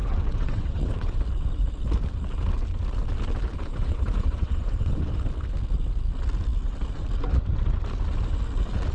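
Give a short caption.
A kid's mountain bike running down a dirt downhill trail, heard from a camera riding along: tyre noise and the bike rattling over the ground under heavy wind buffeting on the microphone.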